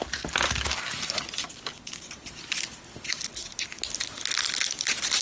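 A lollipop's wrapper being crinkled and pulled off by hand: irregular crackling rustles, densest and loudest near the end.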